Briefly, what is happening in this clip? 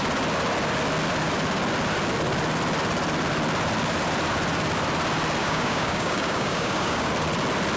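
Navy Seahawk helicopter running with its rotor turning, very loud and steady, and lifting off.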